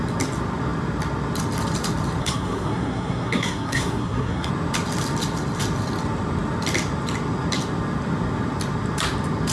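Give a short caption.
Scattered light clicks and rustles as paper clips on paper fish are picked up by the nail of a one-D-cell electromagnet fishing pole, with a few sharper clicks, over a steady room hum.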